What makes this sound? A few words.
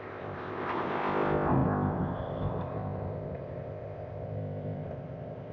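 motor vehicle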